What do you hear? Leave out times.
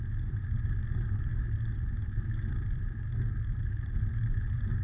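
Steady wind rumble on a handlebar-mounted camera's microphone, mixed with the roll of bicycle tyres on asphalt during a downhill ride: an even, low rumble with a constant hiss above it.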